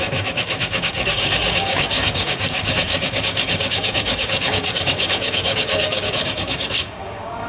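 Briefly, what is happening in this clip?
80-grit sandpaper rubbed by hand back and forth over a rusty steel car body panel, a rapid scratchy scrubbing that grinds away the rust.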